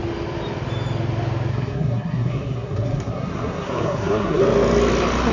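Street traffic with motorbike engines running. A steady hum is heard through the first half, and a low engine rumble grows louder near the end as a motorbike comes close.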